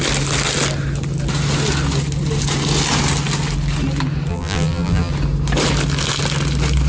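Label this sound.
plastic wrapping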